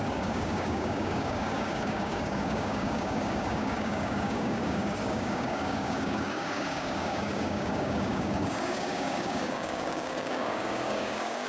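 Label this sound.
drag car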